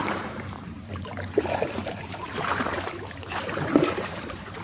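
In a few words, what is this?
kayak paddle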